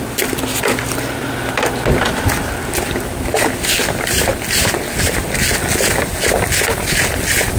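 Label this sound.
footsteps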